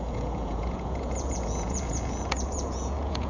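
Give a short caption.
A small songbird singing two short bursts of quick, repeated high notes, over a steady low rumble.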